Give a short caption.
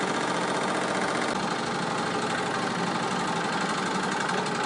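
Mamod SE3 twin-cylinder superheated toy steam engine running steadily at speed: a fast, even chuffing beat from its cylinders.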